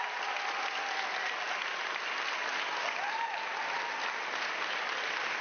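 An audience applauds steadily after a dance number ends. A couple of drawn-out cheers rise above the clapping, one at the start and one about three seconds in.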